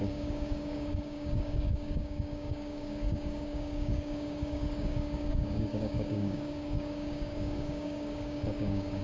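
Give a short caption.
Steady machine hum at two pitches, a lower and a higher tone, over an uneven low rumble on the microphone.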